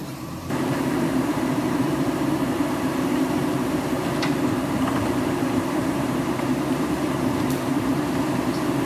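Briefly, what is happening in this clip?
JCB backhoe loader's diesel engine running steadily under hydraulic load as the backhoe arm digs into landslide dirt and rock.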